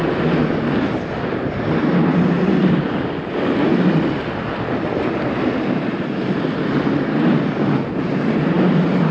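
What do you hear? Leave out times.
Wind rushing over an action camera's microphone as a fat bike rolls fast down a packed-snow trail, a steady rushing noise with a low tyre hum that comes and goes.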